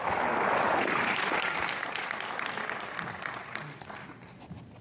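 Audience applauding: a dense patter of clapping that swells about a second in, then gradually dies away, with a few single claps standing out as it thins.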